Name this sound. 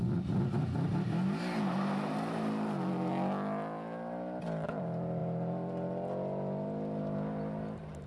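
car engine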